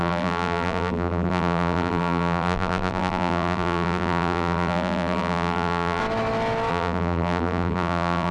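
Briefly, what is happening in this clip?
Opel Astra rally car's engine at racing speed, heard from inside the cabin: loud.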